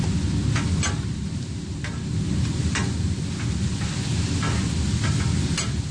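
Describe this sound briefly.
Gopchang and cabbage sizzling on a flat griddle while being stir-fried with two metal spatulas. The sizzling is steady, and the spatulas scrape and clack against the griddle plate in short, irregular clicks.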